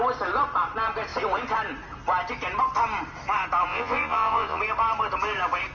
Speech > Solo speech
Chân Trọng Mời Đến Khu Dân Cư An Châu 20:30 Giờ
Man drive motorcycle and advertize event in An Châu. Record use iPhone 7 Plus smart phone. 2025 12.29 16:58
voice, advertize, man